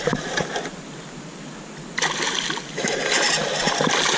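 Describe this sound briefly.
Hooked smallmouth bass splashing and thrashing at the water's surface while being played on rod and line, in three bursts, the last one just before it is landed.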